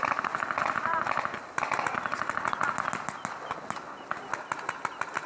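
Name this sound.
paintball marker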